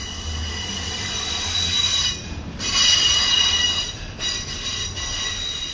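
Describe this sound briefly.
Wheels of a passing double-stack intermodal freight train squealing against the rail.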